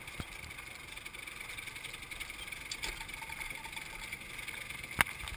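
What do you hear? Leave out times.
Motorbike rolling slowly over a rough dirt track: a steady hum of the ride.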